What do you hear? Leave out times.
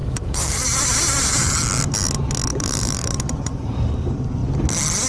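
Daiwa lever-drag conventional reel's drag buzzing as a hooked fish pulls line off against a lightly set drag, in several long runs broken by short pauses.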